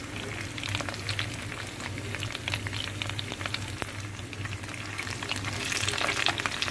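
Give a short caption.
Marinated steak frying in hot oil in a pan.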